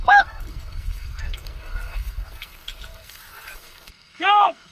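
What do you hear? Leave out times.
Canada geese honking.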